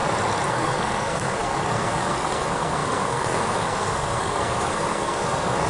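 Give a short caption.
Creek water running steadily.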